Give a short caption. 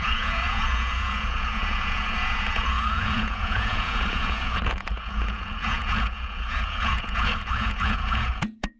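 Tamiya TRF 416 electric touring car at speed, heard from a camera mounted on the car: a steady rush of motor, drivetrain and tyre noise, with the motor whine rising and falling as the car accelerates and brakes.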